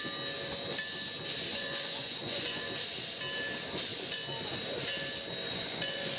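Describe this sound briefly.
Narrow-gauge 4-6-0 steam locomotive No. 152 working past with its cylinder cocks open: loud steam hiss with regular exhaust chuffs, and a thin steady high tone under it.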